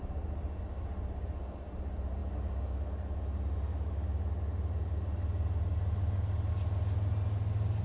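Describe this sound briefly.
MBTA HSP46 diesel-electric locomotive powering up as it departs, pushing its commuter train from the rear.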